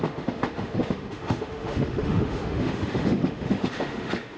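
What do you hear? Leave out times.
Passenger coach wheels clattering at speed over rail joints, heard from the open door of the moving train, with an irregular run of clicks over a steady rumble.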